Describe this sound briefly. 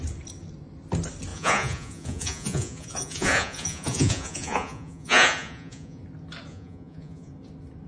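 A dog giving a string of short barks and whimpers.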